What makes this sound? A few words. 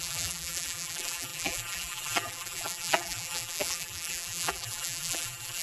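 stir-frying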